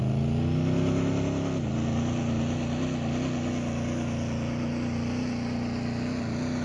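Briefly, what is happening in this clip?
Pro-street class turbocharged diesel pickup engine idling steadily while hitched to a pulling sled.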